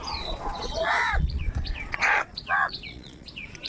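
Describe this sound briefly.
A flock of house crows cawing while crowding a food bowl: many harsh caws in quick runs, several birds calling at once, with short pauses between bouts.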